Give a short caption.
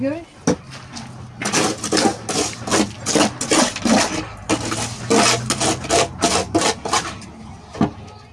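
Mortar being worked onto a concrete-block wall.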